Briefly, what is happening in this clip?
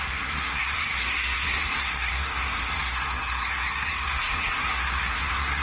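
Go-kart engine running steadily under way, with a continuous low rumble beneath it.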